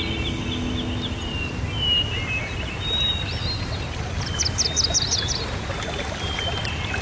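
Birds chirping outdoors over a steady low rushing background, with a quick run of higher chirps about four and a half seconds in.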